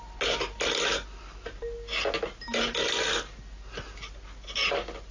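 Steel cat food bowl pushed by a cat's paw, scraping and knocking on a wooden floor in a series of short noisy scrapes.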